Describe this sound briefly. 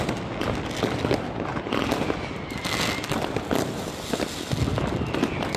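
New Year's Eve fireworks: a steady run of sharp bangs and pops from firecrackers and rockets going off all around, with a couple of faint whistles.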